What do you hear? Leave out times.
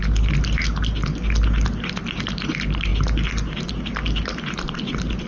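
A domestic cat lapping a liquid snack from a ceramic bowl.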